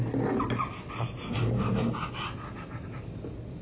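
A pet dog breathing close to the microphone, mostly in the first two seconds, with a few light handling knocks.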